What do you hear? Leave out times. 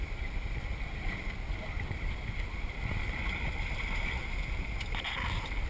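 Open-sea ambience aboard a small boat.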